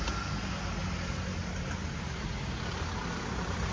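Steady low rumble of a car engine and tyres as a car approaches along the street.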